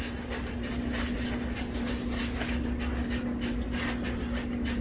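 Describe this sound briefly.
Kitchen shears snipping through raw bacon.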